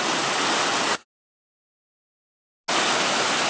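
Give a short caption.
Rushing white-water rapids, a loud, even roar of churning water.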